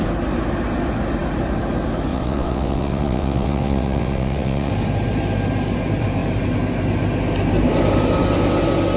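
Fendt 936 tractor's six-cylinder diesel running steadily while it pulls a slurry tanker that is spreading, a little louder near the end as the tanker passes close by.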